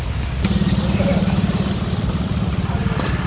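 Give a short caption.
Tennis ball struck back and forth by rackets in a doubles rally.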